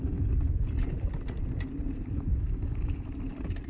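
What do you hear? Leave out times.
Mountain bike riding fast over a dirt forest trail: a low rumble of tyres and wind on the microphone, with frequent rattling clicks and knocks from the bike over bumps.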